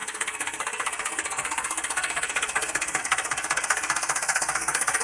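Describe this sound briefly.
A motor running with a steady buzzing drone.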